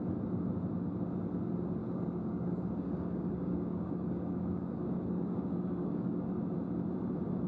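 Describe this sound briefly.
Steady cabin drone of an Airbus A320-214 in flight, from its CFM56 turbofan engines and the airflow, heard inside the cabin from a window seat over the wing. A low hum stands out in the unchanging noise.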